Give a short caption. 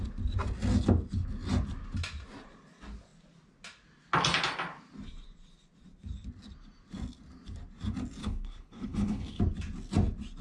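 Utility knife blade scraping and paring the wood and MDF of a door edge in irregular strokes, cutting the shallow recess for a ball catch's flange so it sits flush.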